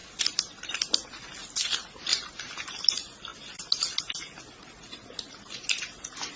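Rapid, irregular clicking and tapping, like fast typing on a computer keyboard, fairly faint.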